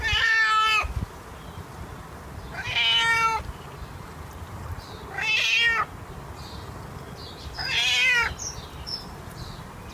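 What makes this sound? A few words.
cat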